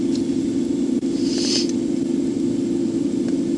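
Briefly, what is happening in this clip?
Steady hum inside a parked, idling police patrol car.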